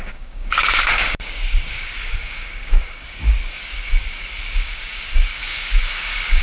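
Footsteps on a concrete floor, heard as dull thumps about two a second through a body-worn camera. About half a second in there is a short hiss that ends in a sharp click.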